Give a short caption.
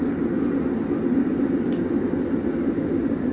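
Scattered sharp hammer blows on a chisel driven into red-hot horseshoe steel on a Hay-Budden anvil, punching a slot.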